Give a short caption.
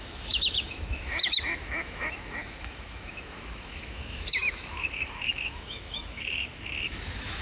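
Wood sandpiper calling.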